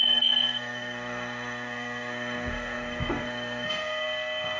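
Newly installed electric bilge pump in a 2018 Sea-Doo RXT-X 300 running with a steady hum, powered on with the ignition switched on. Two short high beeps near the start.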